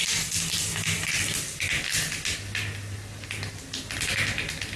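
Mustard seeds popping and spluttering in hot oil in a kadai, with urad dal frying alongside: sharp, irregular crackles that grow sparser and fainter, with a short flurry again near the end.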